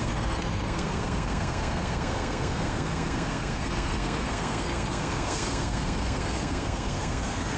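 Steady rumble of city street traffic mixed with a freight train of tank cars rolling across an elevated bridge, with a short air hiss about two-thirds of the way in.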